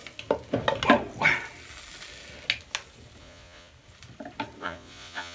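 A whole chicken on a cider can being lifted and shifted across a metal grill rack over hot charcoal: scattered clinks, knocks and scrapes of metal, loudest around a second in, over a faint sizzle of the meat cooking.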